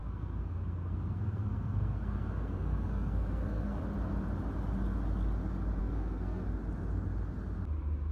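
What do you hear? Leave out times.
Steady toll-road traffic: trucks, buses and cars passing at speed, with a low engine rumble and tyre noise.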